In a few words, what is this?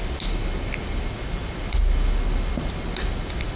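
lock pick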